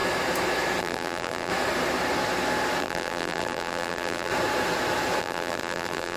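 Steady whir of a running fan, with a faint high whine in it.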